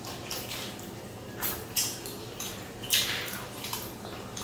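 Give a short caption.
Wet eating sounds close to the microphone: chewing, sucking and lip smacks of people eating curry-soaked food by hand.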